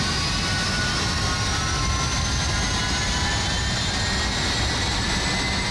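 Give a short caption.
Jet engine spooling up.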